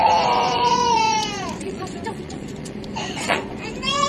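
A young child crying in the airliner cabin: one long loud wail that falls in pitch and dies away about two seconds in, with another cry starting at the end. Under it runs the steady hum of the cabin as the plane taxis.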